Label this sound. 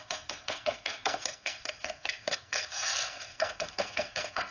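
ruler scraping paper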